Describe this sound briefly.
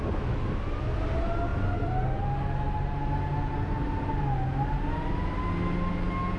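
Ferry's engines running with a steady, loud drone.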